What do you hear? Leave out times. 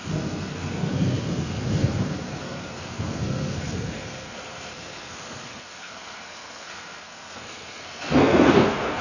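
Thunderstorm.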